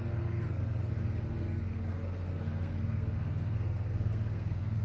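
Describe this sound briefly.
A steady low rumble.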